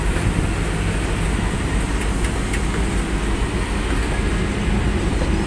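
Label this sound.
train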